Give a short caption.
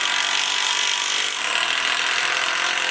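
Cordless driver driving screws through wooden blocking into the wall studs. It starts as a string of short trigger bursts, the motor speeding up and slowing.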